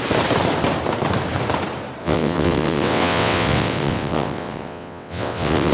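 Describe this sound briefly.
Fireworks display.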